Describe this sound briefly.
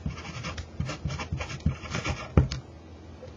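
A pen writing on paper: a run of short, irregular scratching strokes as words are written out.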